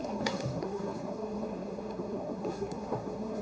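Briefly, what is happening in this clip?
Close-miked chewing and mouth sounds of a person eating French toast, with a knife and fork clicking and scraping on a plate now and then.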